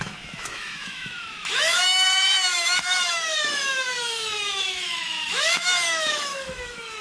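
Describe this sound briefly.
Electric flywheel motors of a foam dart blaster spinning up with a whine and coasting down.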